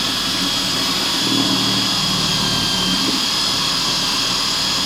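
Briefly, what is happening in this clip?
Corded electric drill running steadily with a sharpened plate-blade cement-mixer paddle, churning and crushing Isabella grapes into wet mash in a plastic bucket. A steady high motor whine over an uneven wet churning.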